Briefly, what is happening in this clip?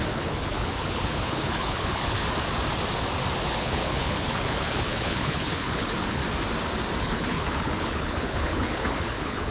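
Water pouring over a tiered stone waterfall wall into a pool below: a steady, unbroken rush of falling water.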